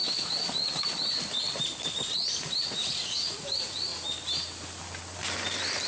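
A bird calling in a rapid, even series of short high chirps, about three a second, which pauses briefly near the end, with faint rustling underneath.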